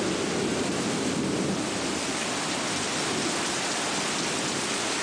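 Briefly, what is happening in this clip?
Heavy rain pouring down in a steady, loud hiss.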